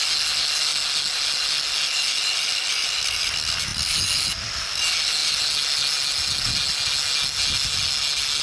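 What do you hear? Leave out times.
Angle grinder with a coarse sanding disc grinding rust and pitting off a steel sledgehammer head: a steady high whine with a gritty rasp, easing briefly a few times as the disc comes off the metal.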